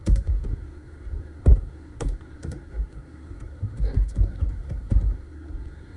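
Computer keyboard being typed on: irregular keystroke clicks, a few a second, over a steady low electrical hum.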